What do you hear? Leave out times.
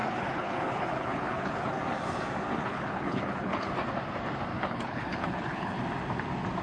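Volvo heavy-haulage truck's diesel engine running as the tractor unit pulls its trailer away, with tyre and road noise.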